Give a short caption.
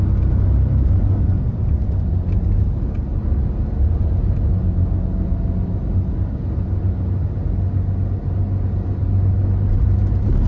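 Mercedes-Benz Tourismo coach under way, heard from inside the passenger cabin: a steady low hum of the diesel engine and tyre rumble.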